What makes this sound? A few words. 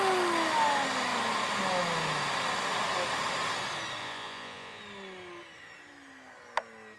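router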